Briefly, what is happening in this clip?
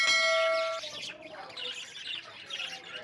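Many small birds chirping steadily in a dense chorus.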